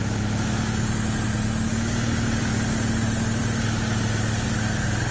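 ATV engine running steadily at a constant pitch, easing slightly near the end.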